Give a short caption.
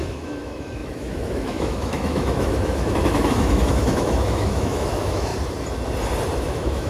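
Freight train of autorack cars rolling past, steel wheels running on the rail with a heavy steady rumble.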